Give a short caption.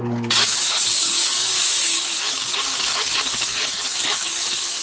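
Handheld angle grinder grinding the mushroomed edge of a steel axe head clamped in a bench vise.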